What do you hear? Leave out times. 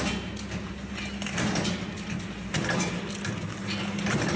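Kadıoğlu CKK300 percussive walnut-cracking machine running: its electric motor and chain-driven flail rotor give a steady hum under a stream of irregular sharp cracks and clatter as walnut shells are broken.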